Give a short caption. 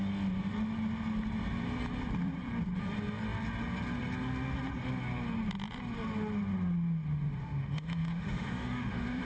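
Renault Clio Williams Group A rally car's four-cylinder engine, heard from inside the cockpit.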